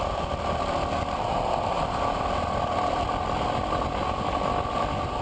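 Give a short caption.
Enduro dirt bike's engine running while riding along a dirt trail, its revs rising and falling, loud and continuous.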